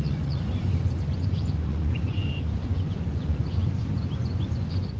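Outdoor ambience: small birds chirping in many short calls over a steady low rumble, fading out near the end.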